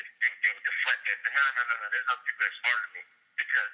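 A person talking over a telephone line, the voice thin and narrow-band, with brief pauses between phrases.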